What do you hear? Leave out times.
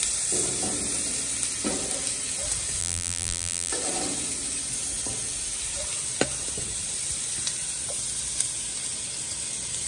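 Chicken pieces sizzling steadily on a hot Blackstone flat-top griddle.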